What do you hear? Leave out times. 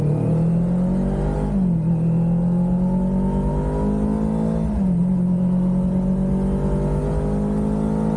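Kawasaki Ninja 400's parallel-twin engine idling.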